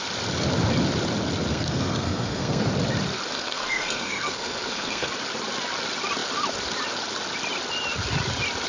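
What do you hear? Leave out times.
Stream water splashing and trickling steadily over stones in a small cascade.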